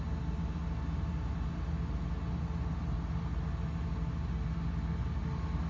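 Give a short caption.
Putzmeister Sika PM 500-PC shotcrete machine's engine running steadily at an even pitch.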